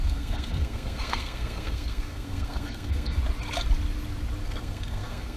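Water lapping and trickling around the hull and propeller, with a low rumble and a few faint short clicks of metal as a cotter pin is bent over on the propeller nut.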